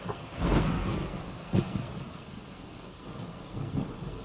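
Steady rain falling on a wet street, with the swish of a passing car's tyres through standing water about a second in and a tram rolling past near the end.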